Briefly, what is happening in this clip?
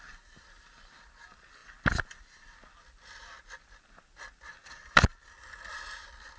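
Handling noise on a body-worn camera: a few sharp knocks and a short run of scuffs as a jacket sleeve brushes against it, over a steady low hiss.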